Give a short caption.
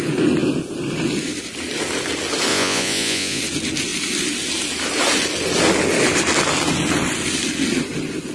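Close-miked ASMR squishing and handling of a squid held at the microphone.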